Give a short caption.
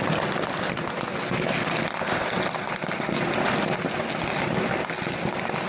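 Fireworks and firecrackers going off all across a city at once.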